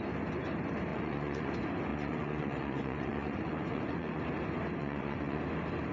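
Steady cabin noise of an Airbus A320 in flight: the even rush of air and engines, heavy in the low range.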